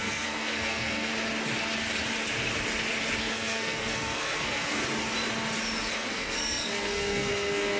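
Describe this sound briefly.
Baling-line machinery running steadily.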